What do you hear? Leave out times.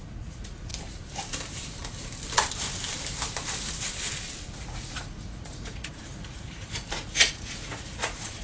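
A new hardbound sketchbook being unwrapped and handled: plastic shrink-wrap crinkling and tearing in several bursts, with sharp taps and knocks of the book and tools on the tabletop, and pages being opened.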